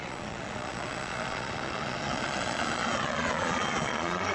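Motor and propeller of a home-made RC fixed-wing plane whining as it throttles up, growing steadily louder over the second half, its pitch wavering up and down.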